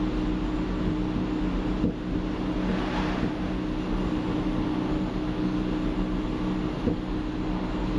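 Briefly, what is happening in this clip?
Inside a Berlin S-Bahn class 480 electric train under way: steady running and rolling noise with a strange drone of several held low tones.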